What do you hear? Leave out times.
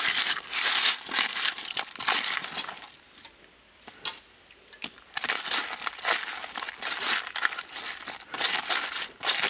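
Hands rubbing skinned water snakes with coarse salt in a woven bamboo basket: a gritty crunching and crackling of salt grains. Only scattered small clicks come first.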